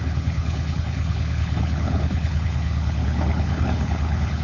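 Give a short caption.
Small diesel engine of a Komatsu D20P crawler dozer running steadily with an even low throb.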